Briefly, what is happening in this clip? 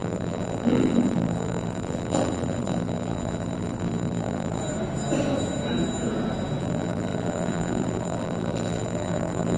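Steady background noise of a crowded hall, with faint murmuring and a thin, high, steady whine.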